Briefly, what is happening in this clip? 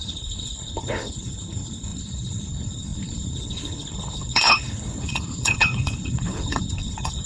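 Insects trilling steadily, with scattered sharp clicks and knocks from an enamel mug and a folding metal coffee dripper stand being set down and handled on a wooden board.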